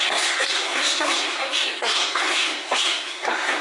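Boxing sparring in a small room: irregular soft knocks of gloves landing and feet scuffing and shuffling on the ring canvas.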